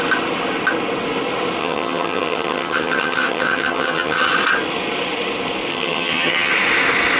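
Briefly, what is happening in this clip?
A few light clicks.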